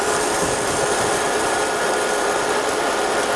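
Fiber laser marking machine running as it engraves a drink can: a steady, even hiss with a constant hum over it.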